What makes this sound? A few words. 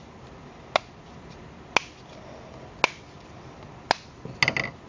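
mallet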